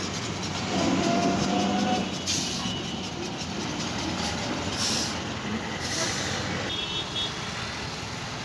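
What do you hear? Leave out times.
Road traffic heard from inside a moving vehicle: steady engine and road noise, with vehicle horns sounding several times.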